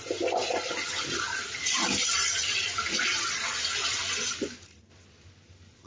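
Tap water running into a sink while a face is rinsed with splashing water, stopping suddenly about four seconds in.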